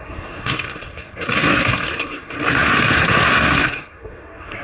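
Domestic sewing machine stitching net fabric in short runs. It starts about one and a half seconds in, stops briefly about four seconds in, and starts again near the end.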